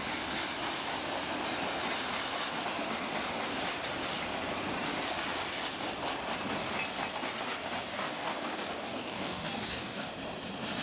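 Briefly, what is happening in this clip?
Freight train cars rolling past close by: a steady rumble and rattle of steel wheels on rail, with the clickety-clack of wheels over rail joints.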